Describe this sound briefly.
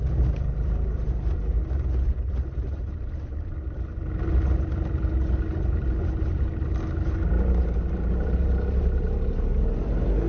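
Racing powerboat's outboard engine running hard at speed, heard from inside the cockpit with the rush of wind and water.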